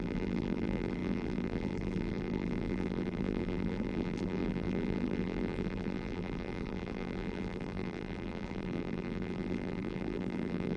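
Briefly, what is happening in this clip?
Steady cabin noise of a Boeing 737-800 taxiing with its CFM56-7B engines at idle: an even hum with a few steady tones running through it.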